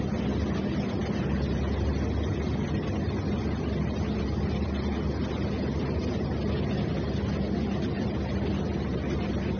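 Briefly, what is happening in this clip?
A vehicle driving through deep floodwater: its engine rumbles under the rushing wash of water pushed aside by the vehicle.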